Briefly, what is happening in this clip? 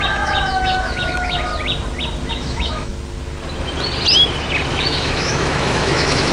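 Small birds chirping faintly.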